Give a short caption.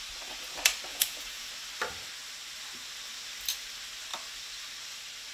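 Steady sizzle of chicken frying in hot canola oil, with several sharp clicks of metal tongs against the waffle maker and plate.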